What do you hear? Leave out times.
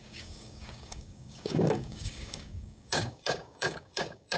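Claw hammer tapping rapidly on steel at the gland nut of a hydraulic backhoe boom cylinder held in a vise, working the nut loose to take the cylinder apart.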